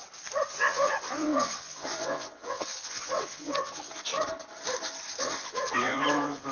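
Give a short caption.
Young German Shepherd dog giving a run of short, excited yelps and whines that rise and fall in pitch as it jumps at a ball dangled on a string.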